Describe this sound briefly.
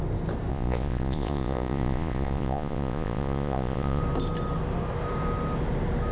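Heavy truck's diesel engine running steadily.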